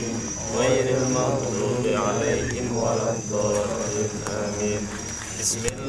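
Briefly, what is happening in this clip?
Night insects chirping steadily in a high, even trill, under a man's low murmured prayer recitation that the insects' sound runs beneath.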